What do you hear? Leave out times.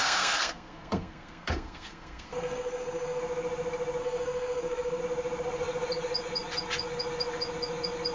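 Abrasive rubbed against a spinning burl-and-epoxy-resin handle on a wood lathe in several short strokes.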